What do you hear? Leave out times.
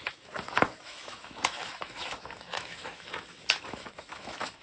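Pages of a glossy paper board-game rulebook being leafed through and handled: irregular rustles and sharp paper snaps.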